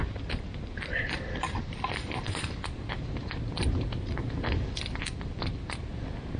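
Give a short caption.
Small campfire of dry sticks crackling.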